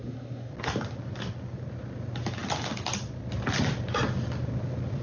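Hands handling a clear plastic bag and setting small craft supplies (a liquid glue pen and a small round plastic container) down on a cutting mat: a handful of short clicks and crinkles, the loudest about three and a half seconds in.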